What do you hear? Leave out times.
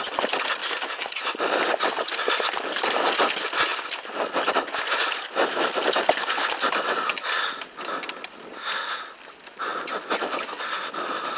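Crunching, rattling rolling noise of a fast ride down a rough dirt trail: tyres running over dirt, leaves and stones, with clatter from the jolts, the loudness rising and falling with the bumps.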